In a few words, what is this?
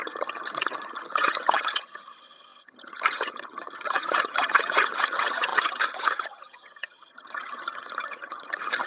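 scuba bubbles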